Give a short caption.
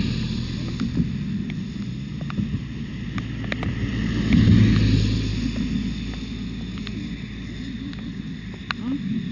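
A low engine idle with swells of hiss from the wet surroundings.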